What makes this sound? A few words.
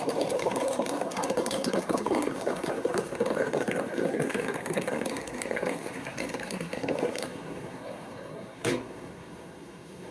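boiling kettle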